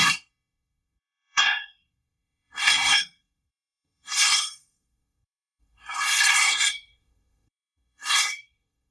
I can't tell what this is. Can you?
Sound effects > Objects / House appliances
custom ufotable inspired excalibur or demon slayer sword slide ring 08272025
a heavy long sword slide with ringout inspired fate/stay night and demon slayer. I use a crowbar sliding on a big crowbar and a brass metal pipe stick slide against a metal crowbar.
fight, weapon, blade, unsheath, duel, big, metallic, longsword, heavy, scrape, slide, anime, battle, staynight, fate, yasomasa, slayer, crowbar, fighting, combat, excalibur, sword, melee, unsheathed, medieval, metal, koyama, draw, attack, demon